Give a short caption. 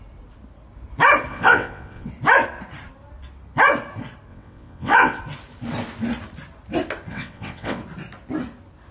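Dogs at play barking.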